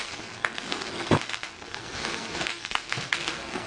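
Plastic bubble wrap crinkling and rustling as a bubble-wrapped parcel is handled and cut open, with scattered small crackles and clicks.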